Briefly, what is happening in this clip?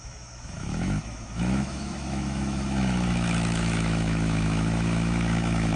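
Mahindra Arjun 555 DI tractor's four-cylinder diesel engine labouring under load as it pulls a loaded trolley up a dirt slope in low third gear.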